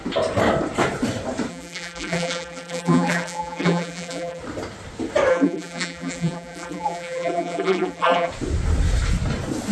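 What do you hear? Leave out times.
Soft, wavering animal calls coming on and off.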